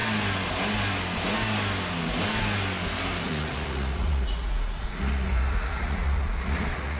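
Suzuki Splash engine revved several times with throttle blips, its pitch rising and falling, then held more evenly before dropping away sharply near the end. It is heard from beneath the car at the exhaust, which has a freshly welded-in replacement centre resonator fitted in place of the rusted-through original.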